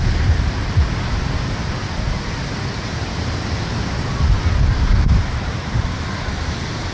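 Steady hiss of surf breaking on a beach, with wind buffeting the microphone in low thumps now and then, the sharpest about five seconds in.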